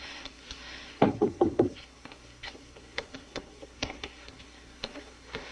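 Four loud knocks in quick succession on a door, followed by a scattered run of sharp, lighter clicks and clacks from the door's lock and sliding bar bolt being worked.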